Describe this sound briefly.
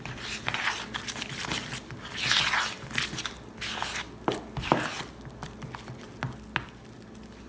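Metal spoon stirring a thick flour-and-water paste in a plastic bowl.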